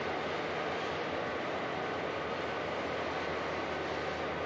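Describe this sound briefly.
Diesel locomotive of an Algoma Central EMD F-unit running steadily at low speed, a constant engine drone with a low hum under it.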